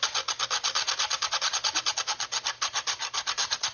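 Whole nutmeg being grated on a four-sided metal box grater: rapid, even scraping strokes, several a second.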